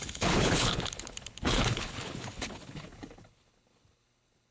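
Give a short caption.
Ford SUV rolling over in a crash test, heard from inside the cabin.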